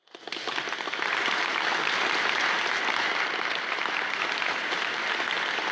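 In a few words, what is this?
applause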